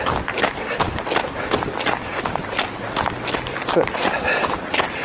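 A jogger's running footsteps: a steady rhythm of footfalls.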